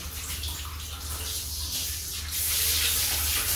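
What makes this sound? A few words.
shower hose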